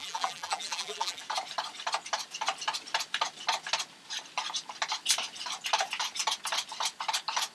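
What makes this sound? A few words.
stirring fork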